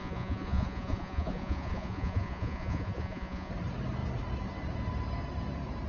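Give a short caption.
Alstom Citadis light rail tram running along the track, a steady low rumble with a faint steady whine above it.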